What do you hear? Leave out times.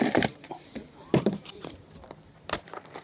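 Crinkling and rustling of plastic packaging, with scattered clicks and knocks from fishing tackle being handled at a tackle box.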